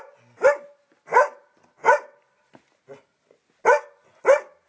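A Vizsla dog barking in play: six loud, short barks, four in a steady run about two-thirds of a second apart, then a pause and two more.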